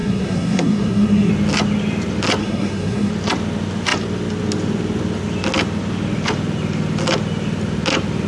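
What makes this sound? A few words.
marking tool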